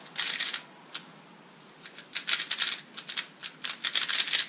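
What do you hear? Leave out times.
Thunderclap v3 M speedcube, a magnetic 3x3 Rubik's cube, being turned fast.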